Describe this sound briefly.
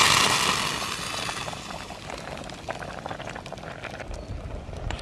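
Boiled rice being drained.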